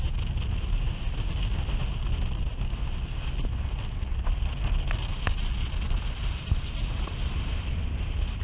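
Wind buffeting the microphone in a fluttering low rumble over a steady high hiss, with a few sharp clicks about halfway through.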